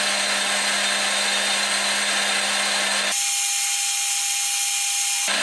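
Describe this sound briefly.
Metal lathe running and cutting a metal rod.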